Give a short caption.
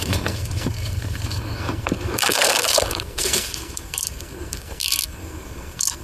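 Water splashing and sloshing in two loud surges.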